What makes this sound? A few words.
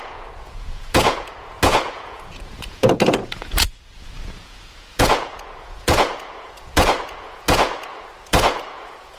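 gunshot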